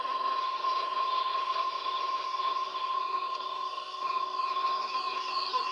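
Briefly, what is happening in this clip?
NOAA Weather Radio 1050 Hz warning alert tone coming through a weather radio receiver over radio hiss.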